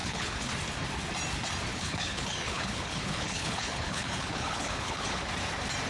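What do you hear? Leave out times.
Freight train of grain hopper cars and boxcars rolling past close by: a steady low rumble of steel wheels on the rails with a constant clatter of clicks and knocks, the clickety-clack of wagon wheels.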